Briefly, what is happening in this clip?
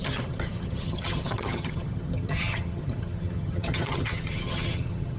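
Scattered rustles and soft taps from a paper mailing envelope being handled and hands moving, in a few clusters, over a steady low electrical hum.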